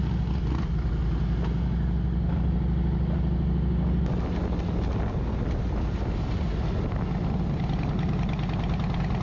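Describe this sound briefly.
Motorcycle engine running steadily under way at road speed, a continuous low drone with wind noise rushing over it.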